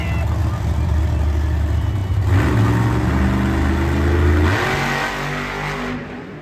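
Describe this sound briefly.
Monster truck's supercharged V8 revving hard in repeated surges, rising and falling in pitch as the truck drives and jumps the dirt course.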